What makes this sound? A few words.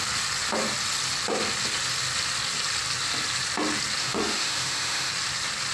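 frying pot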